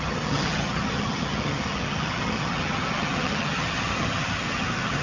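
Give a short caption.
Hyundai 210 crawler excavator's diesel engine running steadily under load as the machine works and moves on its tracks, with rushing river water beside it.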